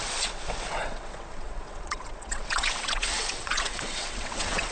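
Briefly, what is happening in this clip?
Small splashes and sloshing of shallow stream water as a brown trout is held in the current and let go from a landing net, over the steady run of the stream.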